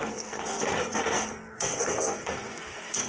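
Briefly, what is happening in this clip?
Metal spatula scraping and knocking against a metal kadai in irregular strokes.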